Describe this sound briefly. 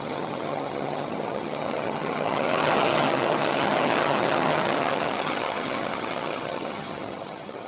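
Rushing noise of surf.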